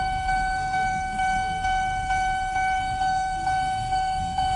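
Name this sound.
crossing bell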